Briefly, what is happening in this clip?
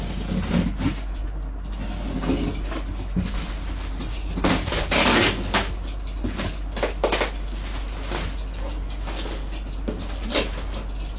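Packaging being handled in a large cardboard box.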